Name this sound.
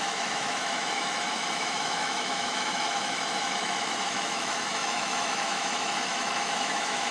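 gas torch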